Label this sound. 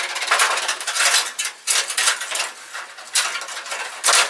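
tin snips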